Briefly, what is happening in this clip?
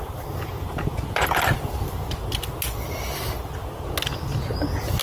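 Scattered metallic clinks and knocks of hand tools, sockets and bits being picked up and set down in a plastic tool tray.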